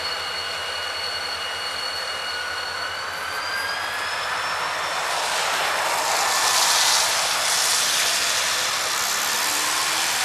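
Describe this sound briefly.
CSX freight train of tank cars rolling along behind two diesel locomotives.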